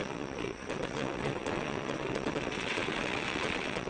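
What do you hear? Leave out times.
Consumer 24-shot aerial fireworks cakes firing together: a dense, continuous run of overlapping shots, pops and bursts.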